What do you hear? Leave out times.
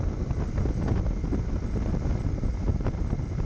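Royal Enfield Interceptor 650's parallel-twin engine running steadily at riding speed, heard from the saddle under heavy wind and road noise, with many small knocks and rattles throughout.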